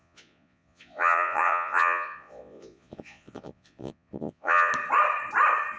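Dog barking in a shelter kennel: two quick runs of three barks each, a few seconds apart, with a few short dull knocks in between.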